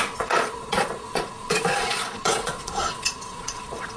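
Metal spoon stirring a thick, creamy curry sauce in a stainless steel saucepan, clinking and scraping against the pan's sides and bottom in irregular knocks, the loudest about half a second in.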